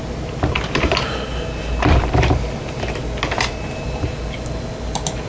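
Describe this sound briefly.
Typing on a computer keyboard: a scattering of faint, separate key clicks.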